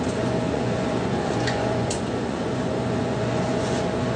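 Steady background hum of a kitchen with a faint constant tone, two faint light ticks in the middle and a sharper knock right at the end.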